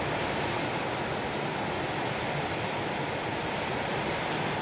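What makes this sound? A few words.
rain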